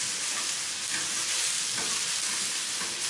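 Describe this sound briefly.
Sliced onions sizzling steadily in a hot frying pan, with a utensil now and then scraping the pan as they are stirred.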